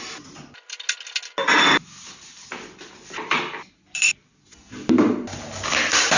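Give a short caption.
Bathroom cleaning sounds in quick cuts: metal clinks and rattles, knocks and wiping.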